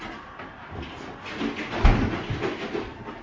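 Rustling and clattering of things being handled in a kitchen, with a packet of oats being taken out. There is a sharp knock at the start, a heavy thump a little over one and a half seconds in, and another knock just before the end.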